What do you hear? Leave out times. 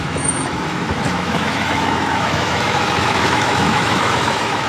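John Deere tractor's diesel engine running steadily, with a few sharp clicks and knocks from the controls and machinery.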